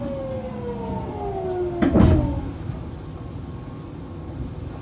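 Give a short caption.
Fukuoka City Subway 2000-series train braking.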